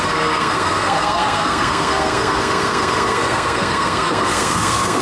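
Steady industrial machinery noise with a few faint squeaks, and a burst of high hiss about four seconds in.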